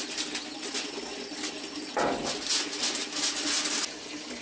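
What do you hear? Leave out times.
Gas grill burners hissing steadily with the lid open, while a baking dish is handled on the grate.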